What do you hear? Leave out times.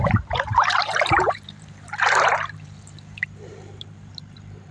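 Muddy water splashing.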